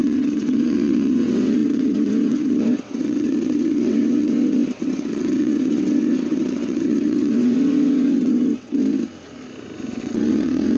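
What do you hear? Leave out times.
Dirt bike engine running under constantly changing throttle, its pitch rising and falling as it revs, with brief dips in the sound several times.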